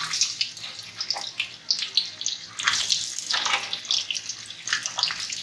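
Potato wedges sizzling in hot mustard oil with panch phoron in a kadhai: a steady hiss with irregular crackles and spits.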